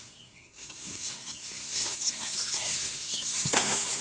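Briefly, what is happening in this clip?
Komondor puppies giving short high squeaks and whimpers while they and the adult dog shuffle through straw.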